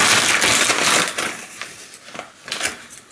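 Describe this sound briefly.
Packaging being handled during an unboxing.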